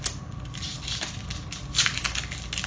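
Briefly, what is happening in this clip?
Pokémon trading cards being handled and flipped through by hand: scattered light snaps and rustles.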